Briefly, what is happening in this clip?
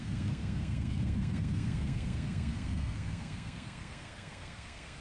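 Rolling thunder.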